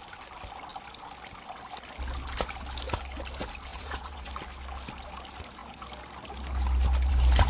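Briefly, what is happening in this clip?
Stream water pouring and trickling steadily over stones below a waterfall.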